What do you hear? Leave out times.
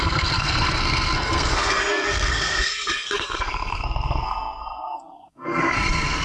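Bear growling and roaring: a short growl.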